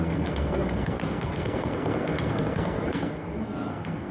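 Computer keyboard typing: a run of irregular keystroke clicks, a few of them louder.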